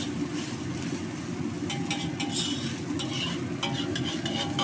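Fried rice sizzling in a wok as it is stir-fried, with a metal wok ladle scraping through the rice and clinking against the pan, the clinks coming thicker in the second half.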